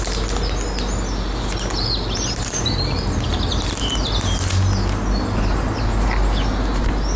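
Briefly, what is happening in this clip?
Cellophane wrap crinkling and tearing off a cardboard perfume box.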